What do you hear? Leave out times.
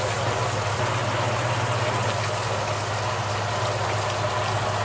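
A 1/4 HP Barracuda utility pump driving a homemade bottle washer: a steady motor hum under the hiss of water jetting from the PVC manifold's pen-tube nozzles and spattering against the tote's clear plastic lid.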